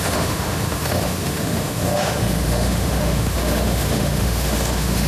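Domestic cat purring faintly.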